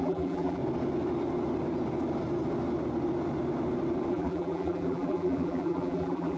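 Steady in-flight cabin noise of a Boeing 737-800 heard by the window over the wing: its CFM56-7B turbofan and the airflow make a constant rushing drone with a strong low hum.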